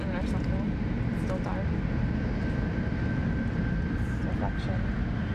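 Shinkansen Hikari train running at speed through a tunnel, heard from inside the passenger cabin: a loud, steady rumble, with a thin steady whine joining about two seconds in.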